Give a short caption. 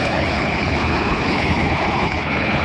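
A steady rushing noise, even and unbroken, with no distinct knocks or splashes.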